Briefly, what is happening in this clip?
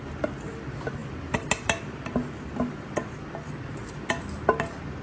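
Kitchen utensils knocking and clicking against a non-stick pan as dry peanut-jaggery powder is tipped in and mixed with roasted nuts and seeds.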